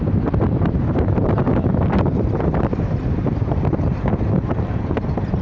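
Wind rushing over the microphone of a phone held at a moving vehicle's window, over steady low engine and road noise, with frequent small rattles and knocks.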